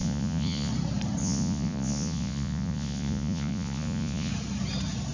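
Outdoor background: a steady low hum under scattered short, high chirps, with a brief squeaky call about half a second in and another about four and a half seconds in.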